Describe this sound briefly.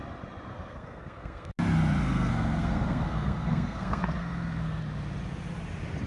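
A run of short clips of sports car engines accelerating hard away, among them an air-cooled Porsche 911, a Porsche Panamera and a Mercedes-AMG GT roadster. The engine pitch climbs and drops several times through gear changes.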